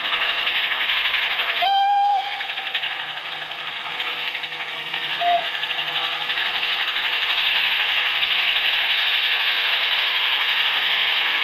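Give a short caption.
Narrow-gauge steam train running, with a steady rattle of the coaches on the track.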